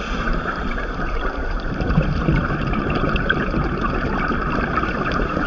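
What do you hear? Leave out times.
Underwater ambience heard through a diving camera's housing: a steady muffled hiss.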